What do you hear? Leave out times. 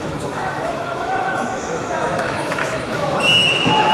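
Indistinct voices calling out in a large, echoing hall, with dull thuds of wrestlers' feet and bodies on the mat.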